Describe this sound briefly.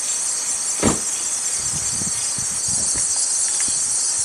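A steady, high-pitched chorus of insects singing in grass.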